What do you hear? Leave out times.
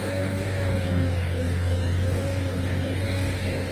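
Diesel engine of a JCB 432 wheel loader running under load as it pushes and levels gravel with its bucket. Its pitch wavers with the work and the engine speed drops briefly several times, about five dips, before picking up again.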